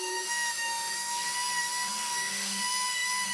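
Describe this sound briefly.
Pneumatic random-orbital palm sander running steadily with a high whine, its pitch wavering slightly, as its fine-grit Super Buflex foam disc sands a painted truck tailgate panel.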